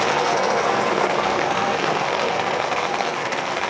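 A loud drag-racing engine running steadily.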